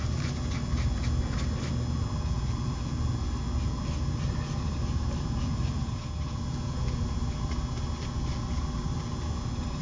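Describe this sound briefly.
A steady low machine hum.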